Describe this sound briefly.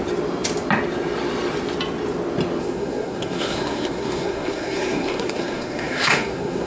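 Large metal spatula scraping buttercream across the rim of a stainless steel cake ring, with soft scraping and three sharp metal clicks.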